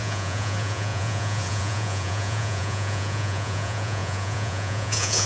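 Steady low mechanical hum with a light hiss in a kitchen, with a brief sharp clatter near the end.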